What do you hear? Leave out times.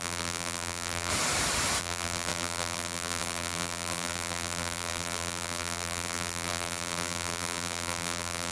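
Steady rush of a wide curtain waterfall, many thin streams of water falling over a rock face into a pool.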